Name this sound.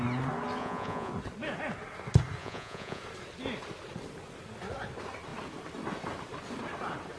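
cow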